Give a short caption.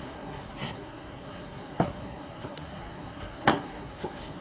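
Chef's knife cutting Korean radish on a plastic cutting board.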